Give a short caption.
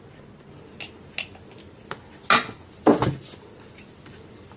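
A moulded plastic three-pin mains plug being unscrewed and opened with a screwdriver: scattered small clicks and knocks of plastic and metal.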